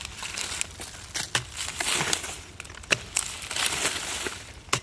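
Metal pipe digging into hard, dry cracked pond mud: several sharp knocks of the pipe striking the clay, with rough crunching and scraping as clods break loose and crumble.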